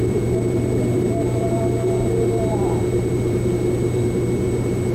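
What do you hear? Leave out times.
A steady mechanical hum.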